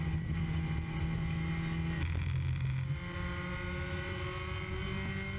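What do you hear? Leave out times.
Spec Miata race car's four-cylinder engine heard from on board at high revs under full throttle.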